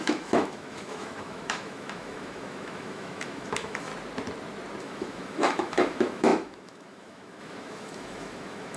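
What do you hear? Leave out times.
Clicks and knocks of USB plugs being pushed into a USB power meter, a plastic battery pack and a tablet, and the devices being set down on a desk.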